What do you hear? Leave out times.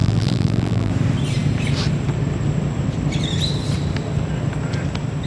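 Short, high-pitched animal chirps, about eight scattered calls, over a low steady hum.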